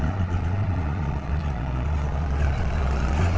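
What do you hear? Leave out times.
Diesel engines of a JCB 3DX backhoe loader and farm tractors running and revving, rising and falling in pitch, with several abrupt breaks between stretches.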